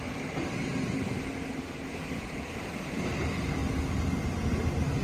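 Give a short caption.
Construction-machine diesel engines running steadily.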